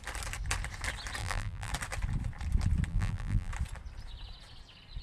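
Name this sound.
plastic packet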